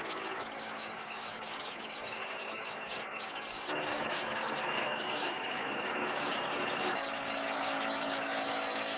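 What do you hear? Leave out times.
Electric rotary hammer drill boring into a masonry wall. It runs steadily and loudly.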